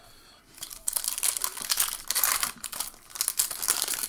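Shiny 2014 Bowman Draft baseball card pack wrapper crinkling as it is torn open by hand. The crackling starts about a second in and goes on steadily while the wrapper is pulled apart.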